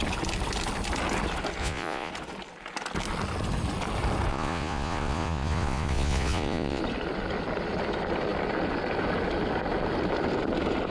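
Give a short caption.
A 2021 Polygon Siskiu N7 mountain bike being ridden along a dirt trail: knobby tyres rolling over the ground and the bike rattling and knocking over bumps and roots, with frequent sharp jolts.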